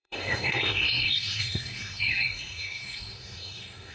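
Small songbirds chirping faintly in the background, short high calls and trills that thin out after about two and a half seconds. A single sharp click comes near the start.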